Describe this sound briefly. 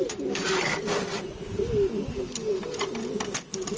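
Domestic pigeons cooing continuously, several birds overlapping. Sharp metallic clicks and rattles come from a loft compartment's wire-grille door being handled and opened.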